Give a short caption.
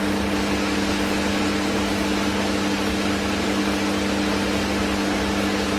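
Hoover H Wash 300 Plus front-loading washing machine running its wash tumble: the drum motor hums steadily as the drum turns the laundry through the water.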